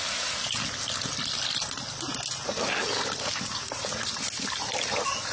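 Water added to frying meat and spices in a hot kadai, sizzling and bubbling with a spoon scraping and knocking against the pot.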